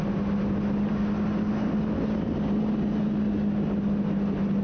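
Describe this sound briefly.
Motorcycle engine cruising at a steady pitch under wind and road noise.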